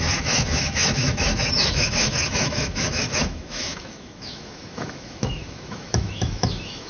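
Hand saw cutting aircrete (foamed concrete) block, trimming its bottom and side edge in place on the wall, in short quick strokes about four a second. The sawing stops about three and a half seconds in, leaving only a few faint taps.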